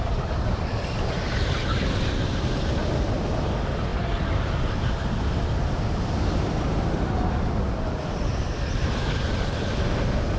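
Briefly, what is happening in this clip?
Sodi RT8 rental kart's single-cylinder four-stroke engine running under race load.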